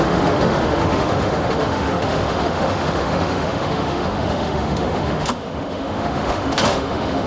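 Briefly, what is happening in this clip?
Old sawmill's machinery running, with the log carriage travelling along its track.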